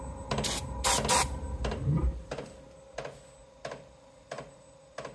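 Two short hisses of aerosol ether sprayed into a Chinese diesel parking heater's air intake, about half a second in, to help it light. Under them the heater's fuel dosing pump ticks steadily, about three ticks every two seconds, and a low rumble fades out about halfway through.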